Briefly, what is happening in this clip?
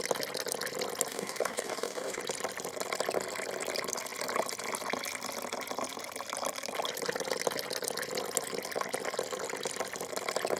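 Coffee poured in a thin, steady stream into a full porcelain cup, the stream landing in the liquid with a continuous trickling splash.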